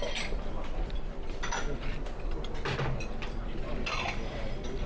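Dishes and cutlery clinking at a self-service buffet: about five sharp clinks of crockery and serving utensils, roughly a second apart, over a steady background hubbub.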